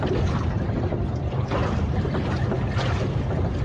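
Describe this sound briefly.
Small boat's outboard motor running steadily at low revs, with wind buffeting the microphone.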